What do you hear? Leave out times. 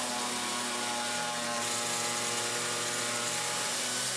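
Festool sander running steadily with its dust extraction, polishing wood samples pressed against a 2000-grit abrasive disc: a continuous motor hum with a few steady tones over an even hiss.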